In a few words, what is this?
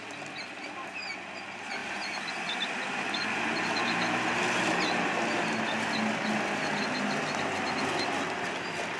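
armoured car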